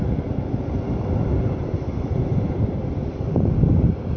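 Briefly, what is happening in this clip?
Intermodal freight train passing on the adjacent track, its wagons loaded with semi-trailers and containers.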